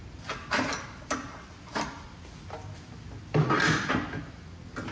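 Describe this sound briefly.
Workshop handling noises.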